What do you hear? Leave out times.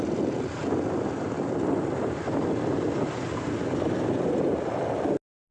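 Steady rush of wind and road noise from a moving vehicle, wind buffeting the phone's microphone, swelling and easing.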